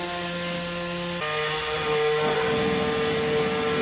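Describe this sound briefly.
Steady machine hum with a drone of even tones under a hiss.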